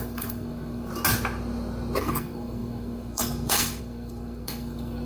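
Kitchen knife tapping eggshells to crack them open: a series of sharp clicks, the two loudest close together about three and a half seconds in.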